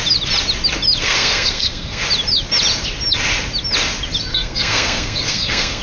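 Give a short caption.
Baby chicks and ducklings peeping.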